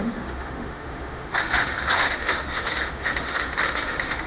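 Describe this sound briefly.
Black olives being handled and set out on a cutting board.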